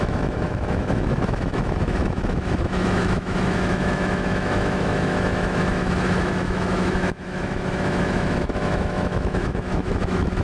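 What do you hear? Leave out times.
Ducati 899 Panigale's L-twin engine running at highway speed under a steady rush of wind.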